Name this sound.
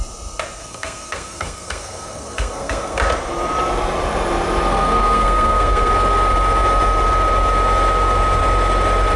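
air cooler fan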